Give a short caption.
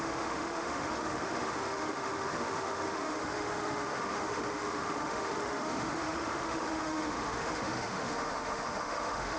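Deutz-Fahr tractor's diesel engine running steadily while towing an off-road vehicle out, its note rising and easing off a little at times.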